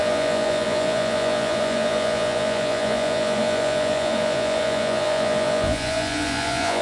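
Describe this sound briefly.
Wet-and-dry vacuum cleaner running steadily, pulling the wrap film down onto the steering-wheel part.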